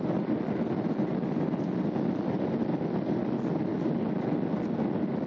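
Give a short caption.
Jet airliner's engines and cabin noise heard from a seat over the wing: a loud, steady rumble that holds level and pitch throughout.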